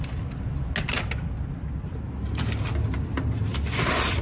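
Handling noises of a watch case being moved on a workbench: two sharp clicks about a second in, then brief rustling and a louder scraping noise near the end.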